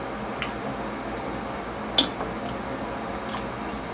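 People chewing food at close range: a few short mouth clicks and smacks, the sharpest about two seconds in, over faint steady room noise.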